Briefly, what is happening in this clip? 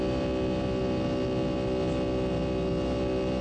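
Boeing 757-200's Pratt & Whitney PW2000 turbofans at takeoff thrust, heard inside the cabin beside the engine: a steady chord of engine tones over a rough rumble from the runway.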